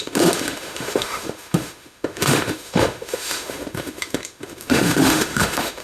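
Packaging being torn open and handled, crinkling and rustling in irregular bursts, loudest about five seconds in.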